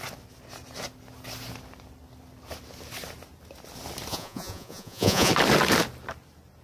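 Intermittent rustles and light crunches, with a louder crackling rustle lasting under a second a little past halfway.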